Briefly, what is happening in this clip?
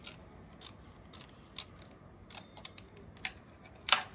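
Scissors snipping through fly-screen mesh.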